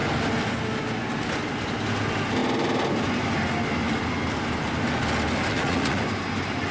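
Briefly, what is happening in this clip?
Engine and cab noise of a 1987 Ford C-Series garbage truck, heard from inside the cab while driving. The engine's low rumble rises and falls in pitch.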